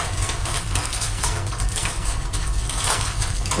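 A plastic wrapper crinkling and crackling in quick, irregular bursts as it is pulled off a new printer ribbon cartridge by hand, over a low steady hum.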